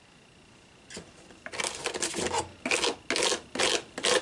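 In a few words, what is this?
palette knife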